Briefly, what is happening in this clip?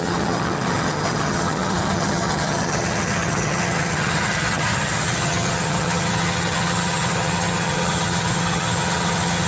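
Portable bandsaw mill running on its 49 hp Yanmar engine while the band blade cuts through a squared pine cant.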